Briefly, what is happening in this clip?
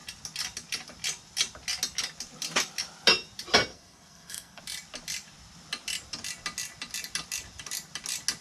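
Hand ratchet wrench clicking in runs of quick strokes with short pauses, snugging the exhaust header bolts on a quad's engine.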